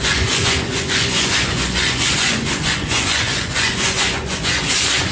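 Fast mountain climbers on an exercise mat: rhythmic rasping of quick, hard breaths and sneakers scuffing the mat, in an even beat of about four strokes a second.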